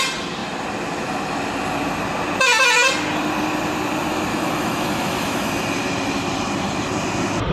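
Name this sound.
truck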